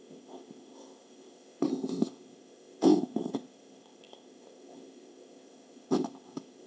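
Three brief clusters of bumps and rustles from a phone being handled close to its microphone, the loudest about two and a half seconds in, over faint room tone.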